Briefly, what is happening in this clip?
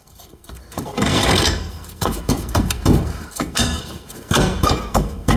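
A Porsche brake caliper loaded with new pads being worked over the rotor and onto its mounting studs.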